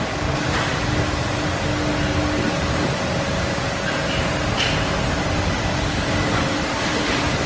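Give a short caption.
Holztek R1V9F CNC nesting router cutting a wood panel: the spindle and dust extraction run as a steady mechanical noise with a low hum, and a few faint ticks.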